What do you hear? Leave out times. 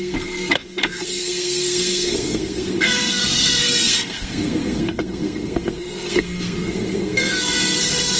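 Band sawmill cutting a log, its machinery running with a steady low rumble.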